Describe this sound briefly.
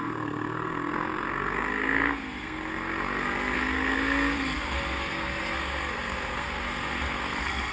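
Sport motorcycle engine heard from the rider's position with wind on the microphone.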